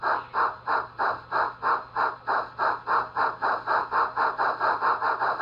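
Steam exhaust chuffs from a Tsunami 2 sound decoder, played through the small speaker inside an HO scale Southern Pacific rotary snowplow model. The chuffs are loud and even, and they quicken from about three to about five a second.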